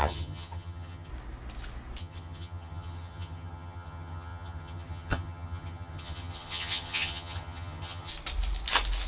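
Plastic and foil crinkling as a trading card is slid into a clear plastic sleeve and a foil pack wrapper is handled, with a denser stretch of crinkling about five and a half to six and a half seconds in and a sharp crackle near the end.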